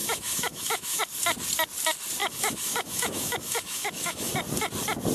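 Teknetics T2 metal detector sounding a rapid run of short beeps, about five a second, each with a scratchy edge, as the coil is swept back and forth over a shallow target: a strong, close-target signal.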